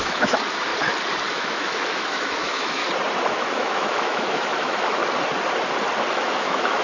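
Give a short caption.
Water of a shallow mountain stream rushing and gurgling over rocks: a steady noise that steps louder or softer a few times.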